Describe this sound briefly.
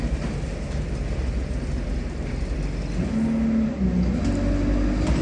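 Diesel engine of an Alexander Dennis Enviro200 single-deck bus heard from inside the saloon, with a heavy low rumble.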